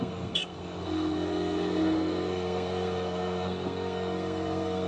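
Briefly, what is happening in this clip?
Suzuki Raider 150 motorcycle engine running steadily while being ridden, its pitch holding fairly even.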